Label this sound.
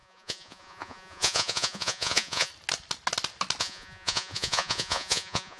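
paintball marker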